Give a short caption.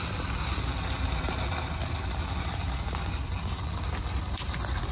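Propane burner flame running with a steady low rumble and hiss as a plucked chicken is singed over it.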